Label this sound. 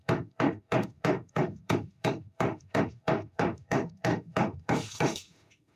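knife chopping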